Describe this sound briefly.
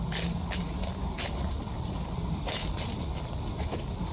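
Outdoor handheld-camera sound: a steady low rumble of wind on the microphone, with scattered sharp clicks and a few louder knocks.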